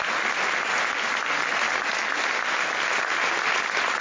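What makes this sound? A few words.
applause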